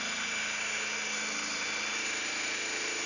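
Cordless drill running steadily, spinning a buff ball against a plastic headlight lens to polish it with paste toward a near-clear finish.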